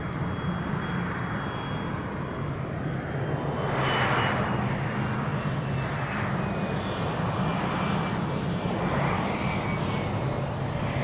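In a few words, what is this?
jet aircraft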